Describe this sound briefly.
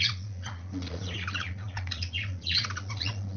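Budgerigars chirping in an aviary.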